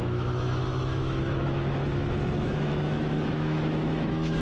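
Honda 125 single-cylinder four-stroke motorcycle engines running hard under load in a drag run, holding a steady pitch that steps up a little about halfway through.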